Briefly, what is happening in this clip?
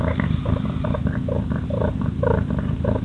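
Mother cat purring softly, just after giving birth and with her newborn kittens nursing at her belly.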